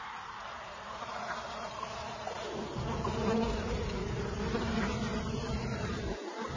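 A flying insect buzzing with a steady drone that grows fuller about halfway through.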